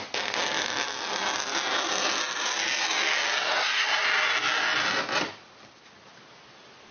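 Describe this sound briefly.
Hooked plexiglass-cutting knife dragged repeatedly along a scored line in an acrylic sheet, scraping a groove deeper with each pass so the sheet can be snapped. Long scraping strokes alternate with runs of short, sharp strokes.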